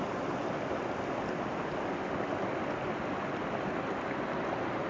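River water rushing over boulders and small cascades, a steady, even rush.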